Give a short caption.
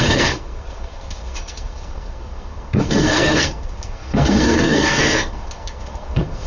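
Hand plane shaving wood held in a bench vise.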